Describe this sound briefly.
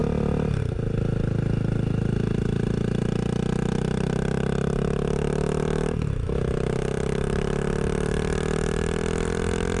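Honda Rebel 300's single-cylinder engine accelerating through the gears.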